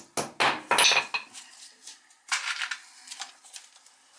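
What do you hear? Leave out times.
Hammer striking metal fasteners to pin a coated copper oil line against a concrete-block wall.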